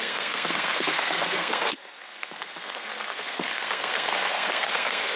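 Hard rain falling through forest foliage: a steady hiss with scattered pattering drops. About one and a half seconds in it cuts off suddenly, then builds back up over the next couple of seconds.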